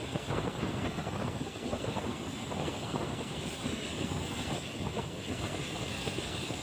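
Passenger train running along the track, its wheels and carriages clattering steadily, with wind buffeting the microphone at the open window.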